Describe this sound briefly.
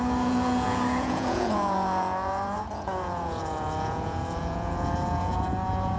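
Two cars launching off a drag strip start line, one of them a Toyota Starlet running a 3S-GE BEAMS four-cylinder from an Altezza, their engines revving up through the gears.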